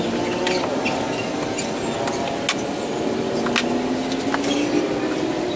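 Hand work refitting a car's plastic front bumper: scattered small clicks and taps of trim and fasteners, with two sharp clicks about two and a half and three and a half seconds in, over faint wavering tones in the background.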